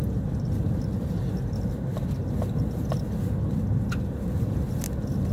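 Car driving along a paved road, heard from inside the cabin: a steady low rumble of engine and tyres, with a few faint ticks.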